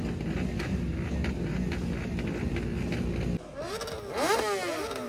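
Motorcycle engines running with a steady rumble. About three and a half seconds in, the sound changes abruptly to engines revving up and down, their pitch rising and falling.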